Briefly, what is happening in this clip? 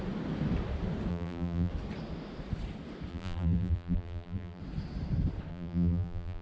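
Wind buffeting the camera microphone in uneven gusts, over a steady surf-like hiss, with scattered light clicks.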